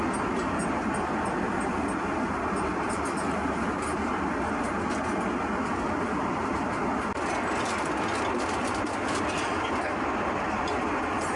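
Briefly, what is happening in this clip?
Steady roar of an Airbus A330 cabin in cruise, engine and airflow noise, with occasional light clinks of cutlery and crockery.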